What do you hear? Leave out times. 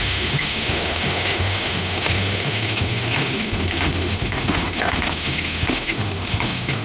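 Shrimp sizzling in oil in a nonstick frying pan, with a slotted plastic spatula scraping and knocking against the pan as the shrimp are scooped out.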